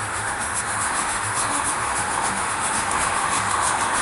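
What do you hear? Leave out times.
Thin watercolor brush stroking across paper in a quick run of light, scratchy ticks, over a steady background hiss.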